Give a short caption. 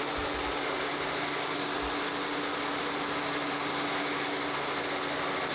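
Steady noise of a kitchen ventilation fan, with a faint steady hum in it.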